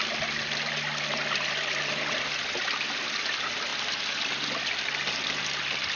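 Water splashing and trickling steadily over a small rock waterfall into a backyard pond, with a steady low hum underneath.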